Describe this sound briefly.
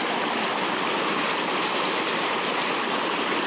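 Shallow rainwater stream running over bare rock slabs and around boulders in small cascades: a steady rush of flowing, splashing water.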